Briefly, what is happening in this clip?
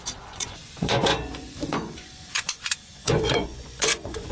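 Irregular clicks, knocks and clatter of a cookware pot and its clip-on handle being handled on a gas stove's grate.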